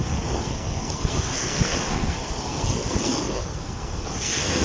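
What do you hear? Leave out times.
Small waves washing up over the sand at the water's edge, with wind buffeting the microphone.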